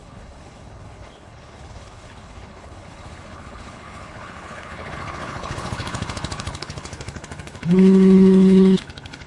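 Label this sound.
phone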